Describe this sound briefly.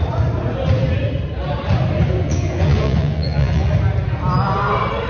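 Volleyballs hitting and bouncing on a hardwood gym floor, with repeated sharp impacts, amid players' voices echoing in a large hall.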